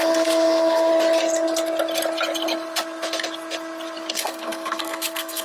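Rubber window channel seal being pressed by hand into the door-frame channel of a Ford Bronco door, giving soft squishing, rubbing and irregular small clicks as the fingers work down it. A steady hum runs underneath.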